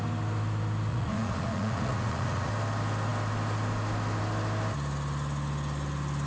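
Diesel engine of a JCB compact track loader running steadily at low speed. Its note jumps to a higher pitch about five seconds in.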